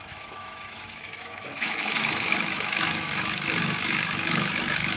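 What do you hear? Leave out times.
Electric starter motor spinning over a Bamford SD3 6 hp single-cylinder stationary diesel to start it.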